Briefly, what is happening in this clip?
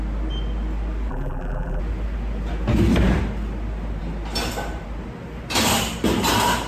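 Kitchen clatter.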